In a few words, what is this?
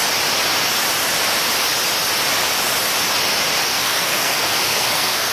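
hiss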